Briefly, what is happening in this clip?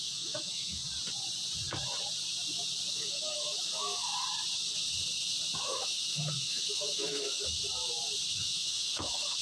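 Steady high-pitched chirring of insects.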